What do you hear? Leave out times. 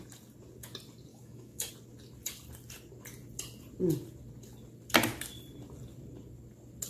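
Close-up chewing and biting of hot-Cheeto-crusted frog legs: scattered short mouth clicks and bites.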